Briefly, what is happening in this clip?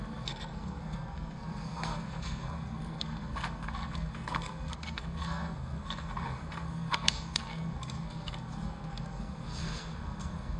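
Small plastic and metal clicks and rattles of a snowmobile finger throttle housing and its wiring connectors being fitted and handled, over a steady low hum.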